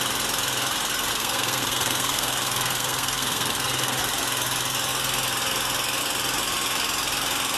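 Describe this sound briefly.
Fire truck's engine running steadily, driving its water pump to feed the hose, with an even hum and a constant hiss.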